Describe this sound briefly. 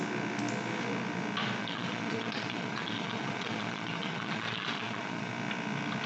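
Typing on a computer keyboard: scattered keystrokes.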